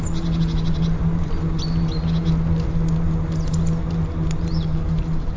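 Several short, high chirps scattered through, over a steady low hum.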